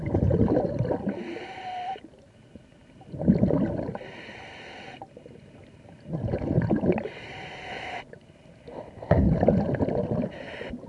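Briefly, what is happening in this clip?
Scuba diver breathing through a regulator underwater.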